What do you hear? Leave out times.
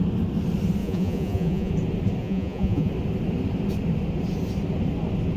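Steady low rumble of cabin and road noise inside a KamAZ-6282 electric bus moving through city traffic, with a few faint ticks.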